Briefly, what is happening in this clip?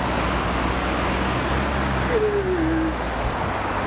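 City road traffic heard from a bicycle: a steady rush of traffic noise.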